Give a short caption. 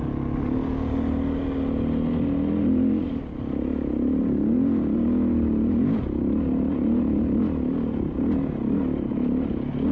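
Dirt bike engine pulling along a dirt trail, the revs rising and falling with the throttle and easing off briefly several times, with chassis and trail clatter underneath.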